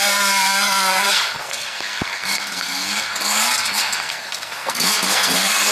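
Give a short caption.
Sherco 125 enduro dirt bike's single-cylinder engine revving hard as it rides past several times, its pitch climbing and dropping with throttle and gear changes in four loud surges.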